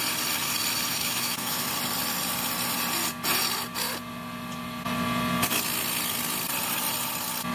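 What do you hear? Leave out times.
Shop tool noise at a truck steering knuckle: a power tool runs in stretches with short pauses.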